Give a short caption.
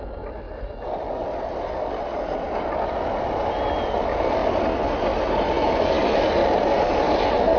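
1/10-scale HG-P411 RC crawler driving over dirt.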